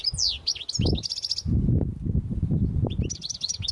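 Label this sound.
goldfinch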